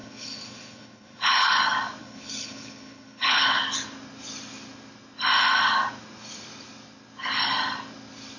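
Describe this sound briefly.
A woman breathing audibly in a steady rhythm.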